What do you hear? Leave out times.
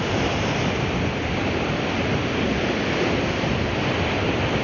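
Ocean surf washing steadily on the shore, with wind buffeting the microphone.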